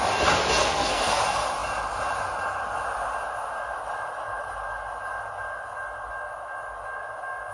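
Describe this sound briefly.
Autorack freight cars rolling past: the steady rumble and clatter of steel wheels on rail.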